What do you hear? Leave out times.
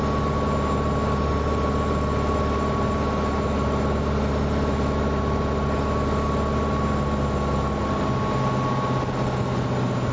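Small propeller plane's engine and propeller droning steadily from inside the cabin during final approach.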